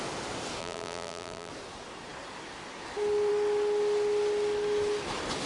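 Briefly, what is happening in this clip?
Surf breaking against the jetty's boulders.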